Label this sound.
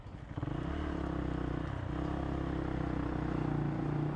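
motorcycle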